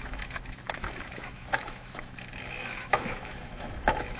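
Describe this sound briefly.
Road bike rolling on an asphalt path.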